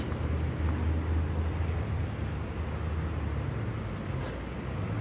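City road traffic: a car driving past close by, then the steady engine and tyre noise of motorcycles and other vehicles coming along the road.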